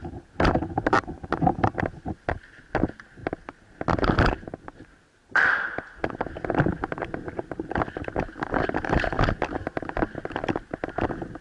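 Footsteps and kit of a person moving on foot over gravel and concrete: a run of irregular clicks, scuffs and knocks, with a few louder knocks. From about five and a half seconds in, a steady high tone runs underneath.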